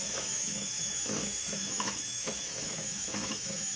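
Electric hand mixer running steadily, its beaters whisking beaten egg whites in a plastic bowl, with a high motor whine and irregular clicks as the beaters knock against the bowl.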